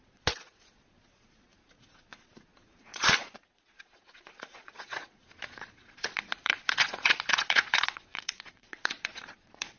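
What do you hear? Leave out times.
Hands opening a Kinder Joy plastic egg: a few sharp plastic clicks and snaps.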